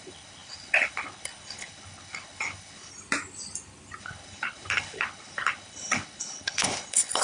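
Hands working chicken pieces in a thick yogurt marinade in a glass bowl make faint, scattered wet squelches and small clicks. A sharper click comes near the end.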